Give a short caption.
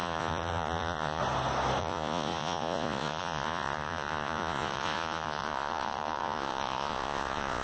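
Highway traffic passing: a steady rumble of car and truck engines and tyres that swells and eases gently.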